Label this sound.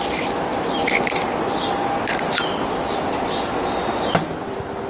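disc sander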